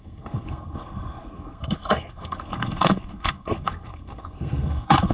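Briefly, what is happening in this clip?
Cooked lobster shell being handled and pulled apart by hand.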